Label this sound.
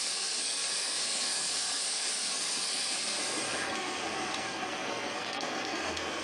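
spray gun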